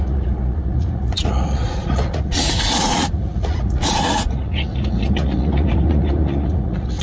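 A man slurping instant noodles, two loud slurps a little over a second apart near the middle, with small mouth and chopstick clicks around them. A low steady hum runs underneath.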